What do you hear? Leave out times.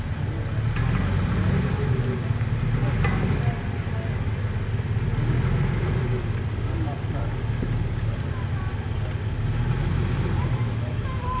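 Jeep Wrangler TJ engine running low and steady as it crawls slowly down a rocky trail, with occasional light clicks and crackle from the tyres working over rock and gravel.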